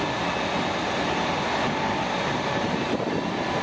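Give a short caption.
Crane truck engine running loudly and steadily while the crane lowers a steel lattice tower section, with several steady high tones over the engine noise.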